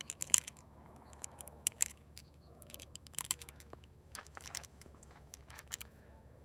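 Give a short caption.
9mm cartridges being thumbed one by one into an 18-round pistol magazine: a string of sharp metallic clicks at irregular intervals.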